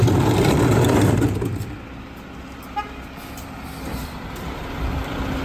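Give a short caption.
Mack rear-loader garbage truck.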